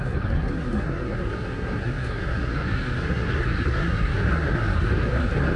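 Air handler blower running steadily, a constant rushing hum of air moving through the unit while the air conditioner runs in cooling.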